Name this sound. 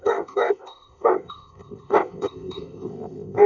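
dog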